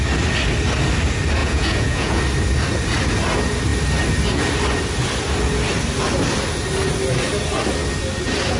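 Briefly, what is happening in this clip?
NSW 59 class steam locomotive 5917 rolling slowly into a station platform.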